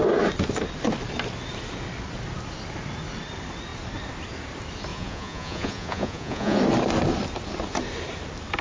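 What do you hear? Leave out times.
Scattered clicks and knocks from handling the plastic hull and hatch of an RC boat, with its motors not running.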